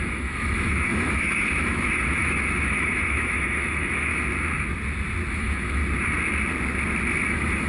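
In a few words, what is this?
wind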